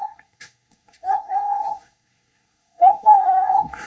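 Airedale Terrier puppy whining: three drawn-out whines, each sliding up briefly and then held at one pitch, the last the longest and slightly wavering.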